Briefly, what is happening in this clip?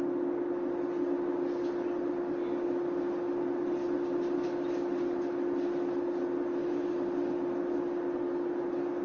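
JR 103 series electric train standing at a station before departure: a steady electrical hum from its running auxiliary equipment, one strong unchanging pitch with fainter overtones, with a few faint clicks.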